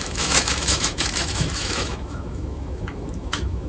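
Small clear plastic packaging bag crinkling and tearing as it is opened by hand, a dense rustle for about two and a half seconds. After that, only a few faint clicks as the small item is handled.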